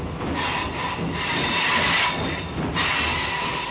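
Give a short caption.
A train passing on the rails: a steady, loud rumble.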